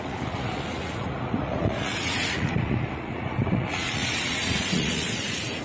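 Oxy-fuel cutting torch hissing as a steel piece is cut, its high hiss swelling in three spells of a second or two over a steady rushing background, with a few light knocks of metal.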